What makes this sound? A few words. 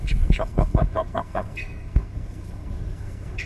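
goose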